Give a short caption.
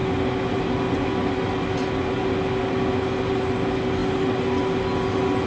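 A pellet grill's fan running during start-up, a steady hum with a constant tone over a low rushing noise.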